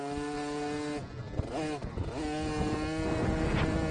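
Husqvarna TC 50's 50cc two-stroke single-cylinder engine heard onboard, held at high revs, the throttle briefly chopped and blipped about a second in, then opened again and held steady. Wind rush on the microphone builds near the end.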